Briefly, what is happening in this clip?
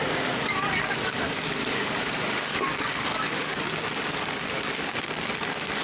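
Egg omelette sizzling on a hot round griddle, with a couple of short clicks of a metal spatula against the pan.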